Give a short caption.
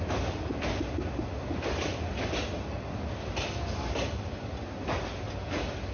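Bangladesh Railway intercity passenger coaches rolling past close by: a steady low rumble with a regular clickety-clack as the wheels cross the rail joints, the clicks often coming in close pairs.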